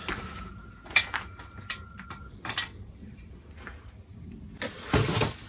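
A series of light clicks and knocks from objects being handled, with one louder rustling scrape near the end.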